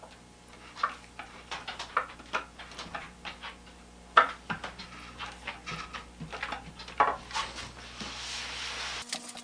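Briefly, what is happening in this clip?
Hand screwdriver driving wood screws through a quilt rack's wooden end upright into a closet rod: irregular small clicks, ticks and rubbing scrapes from the screwdriver and the wood.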